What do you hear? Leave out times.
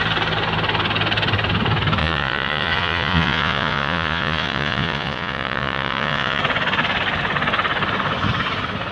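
Helicopter shutting down: its engine gives a steady rushing hum with a low drone underneath.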